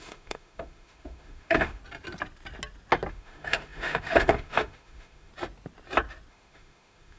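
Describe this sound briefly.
Hard clinks, scrapes and knocks of tiles being handled and set down.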